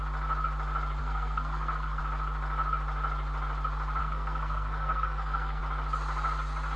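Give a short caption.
Sound from a Roco model locomotive with its shell off and its decoder boards exposed. A steady hum starts at once.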